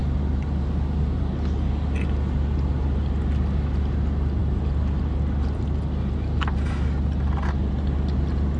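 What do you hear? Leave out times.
Chewing and biting, with small scattered clicks from the paper wrapper and foil pan being handled, over a steady low hum in the car's cabin.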